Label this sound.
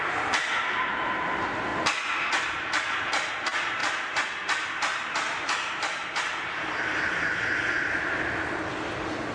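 rhythmic bangs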